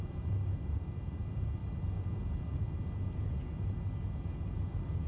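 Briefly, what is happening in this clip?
Steady low drone of a refuelling tanker aircraft in flight, heard from inside the cabin: engine and airflow noise, with a faint steady high whine above it.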